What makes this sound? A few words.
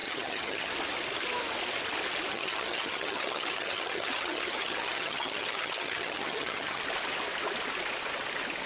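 water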